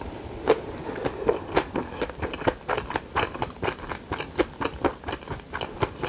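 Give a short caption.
Close-up chewing of a mouthful of bibimbap with seasoned bean sprouts and julienned raw radish, a steady run of small wet crunches and bites.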